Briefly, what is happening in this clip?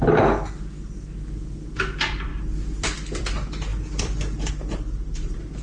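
Handling sounds from making rose-bud tea in a glass cup.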